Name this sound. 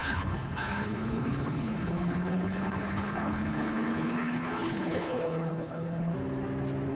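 car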